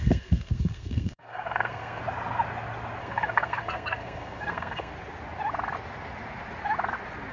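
A few low thumps in the first second, then a turkey gobbling repeatedly, short rattling calls about once a second. The turkey is a displaying tom, tail fanned, challenging its own reflection in a car door.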